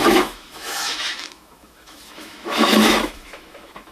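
Handling noise from a wooden tray holder being put together: faint rubbing about a second in and a louder single scrape of panel on panel about three seconds in.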